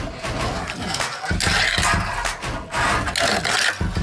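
Fingerboard and plastic obstacle pieces handled on a glass tabletop: clicks, taps and scraping rolls of the small board, louder about one and a half seconds in and again near the end.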